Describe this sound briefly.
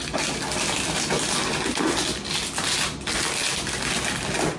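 Tissue paper rustling and crinkling as it is handled and tucked into a gift bag, with irregular crackles and rustles throughout.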